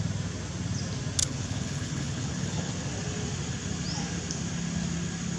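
Steady low mechanical rumble, with a few faint, short high chirps and one sharp click about one and a half seconds in.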